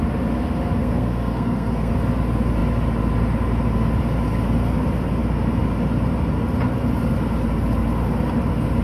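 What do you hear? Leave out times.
JCB 3DX backhoe loader's diesel engine running steadily under digging load as the backhoe arm works, with a few short knocks scattered through.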